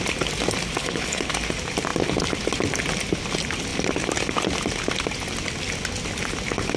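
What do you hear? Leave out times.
Rain falling: a steady hiss with many separate drops striking close by at irregular moments, some much louder than the rest.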